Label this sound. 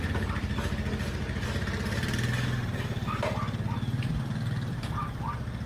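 ATV engine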